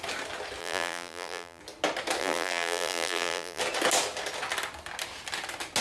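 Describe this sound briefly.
Hard plastic parts of a toy Nerf blaster clicking and clattering as attachments are fitted on and handled, in scattered bursts of clicks with a few louder knocks.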